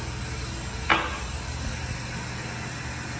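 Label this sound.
toilet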